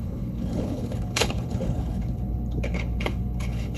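Small handling clicks on a kitchen counter: one sharp click about one and a half seconds in, then a few fainter clicks, over a low steady hum.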